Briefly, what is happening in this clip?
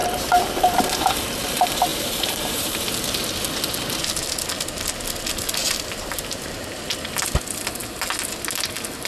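Potatoes and Brussels sprouts sizzling and crackling in hot oil in a frying pan over a gas camp stove.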